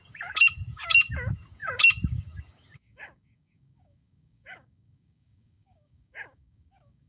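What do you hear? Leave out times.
Female grey francolin calling.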